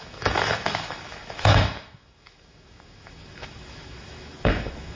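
A sneaker stomping on and crushing a tall stacked sandwich of toast, cheese and candy, giving sharp crunches of breaking toast and squishing filling. The crunches cluster in the first two seconds, loudest about one and a half seconds in; after a pause comes one more hard crush near the end.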